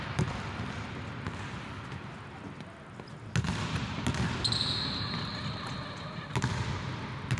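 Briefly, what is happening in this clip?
Basketball bouncing on a hardwood court.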